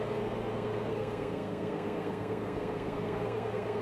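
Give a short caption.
Heavy multi-axle off-road truck's engine running at a steady, even pitch as the truck crawls up a steep sand slope.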